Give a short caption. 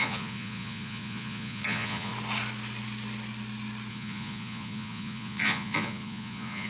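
Metal spatula scraping and clinking against a stainless steel wok as quinoa with shrimp and vegetables is stirred and turned.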